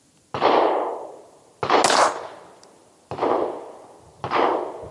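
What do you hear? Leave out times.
Ruger Mark IV 22/45 Lite .22 LR pistol firing subsonic rounds one at a time: sharp cracks.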